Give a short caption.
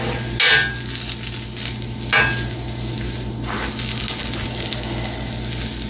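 Kielbasa sausage sizzling on a steel flat-top griddle.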